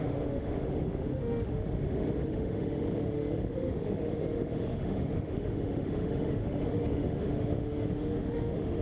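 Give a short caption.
Suzuki GS500's air-cooled parallel-twin engine through a Dominator GP1 aftermarket exhaust, pulling up through the gears.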